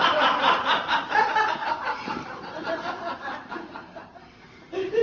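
Sitcom studio audience laughing after a punchline, dying away over about four seconds.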